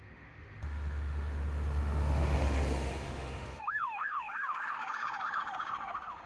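Road noise from passing traffic: a low rumble that swells and fades. About four seconds in, a sheriff's patrol SUV siren takes over, with three quick rising-and-falling wails and then a fast warble that fades as the vehicle goes by.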